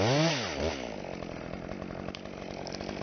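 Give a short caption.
Two-stroke top-handle chainsaw idling, with the throttle opened in three bursts.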